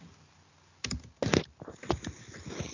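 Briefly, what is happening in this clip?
Typing on a computer keyboard.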